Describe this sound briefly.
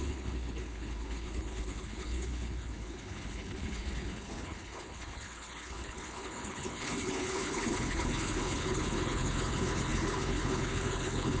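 The motor and hydraulic pump of a Unic 343 crane running steadily, the note dropping and rising several times as the controls are worked and the boom moves.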